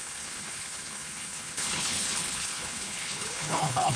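Spiced chicken pieces frying in a pan with a steady sizzle. The sizzle grows louder a little under two seconds in, as chopped red onion goes into the hot pan.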